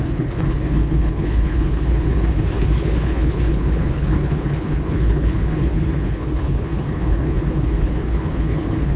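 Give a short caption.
Steady road noise inside a moving car's cabin: engine and tyre rumble, with the hiss of tyres on wet asphalt.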